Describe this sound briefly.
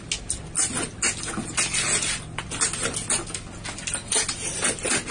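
Mouth sounds of eating snails by hand: many short, sharp sucks and slurps in irregular bursts as the snail meat is sucked from the shells, with smacking and chewing.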